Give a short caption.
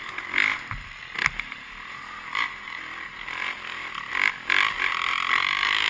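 Snow bike (a dirt bike on a ski-and-track snow conversion) running under a helmet camera, its engine pitch rising and falling as it is ridden.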